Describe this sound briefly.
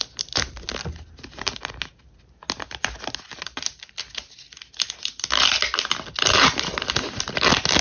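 A foil trading-card booster pack wrapper being crinkled and torn open by hand: crackling and rustling throughout.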